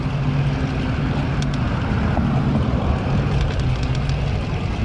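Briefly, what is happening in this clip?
Steady rush of wind on a bike-mounted action-camera microphone, with road and tyre noise as a road bike rolls along.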